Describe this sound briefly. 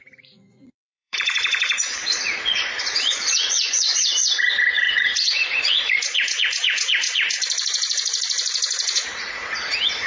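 Birds chirping and singing: many high chirps and fast trills overlapping.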